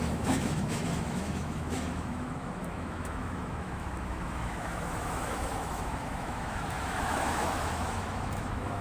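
Road traffic on a wide street. A heavy truck's engine is loudest at the start and fades as it moves away, then there is a steady wash of passing cars' tyres and engines, and another vehicle swells past about seven seconds in.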